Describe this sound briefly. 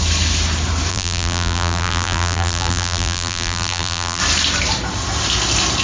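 Water from a garden hose spraying onto a dog's coat and splashing on brick pavers, a steady hiss with small splashes.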